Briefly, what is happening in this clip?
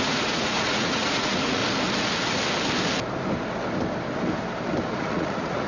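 Very heavy rain, heard from a car driving through it.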